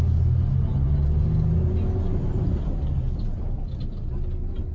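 Bus engine running with a steady low drone, heard from inside the cabin; its note eases off about three seconds in.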